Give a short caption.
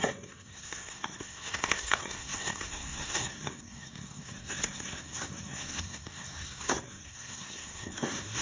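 Packaging being unwrapped by hand: irregular crinkling, crackling and tearing of plastic wrapping as a parcel is opened, with sharp clicks and rustles throughout.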